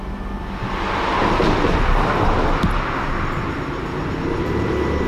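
Street traffic noise: a rushing sound of passing vehicles that builds about a second in and stays loud.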